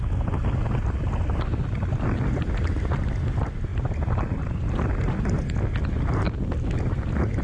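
Wind buffeting the microphone of a camera on a moving motorcycle: a steady low rumble with many short crackles.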